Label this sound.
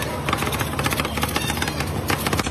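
spatula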